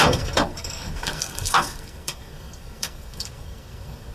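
Handling noises: a few sharp knocks and clicks, the loudest just after the start, then fainter scattered ticks, as a payphone handset is put down and a banana is peeled.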